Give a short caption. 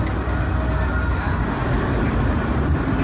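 Log flume boat carried along a chain conveyor through a water channel: a steady low rumble with a mechanical clatter and running water.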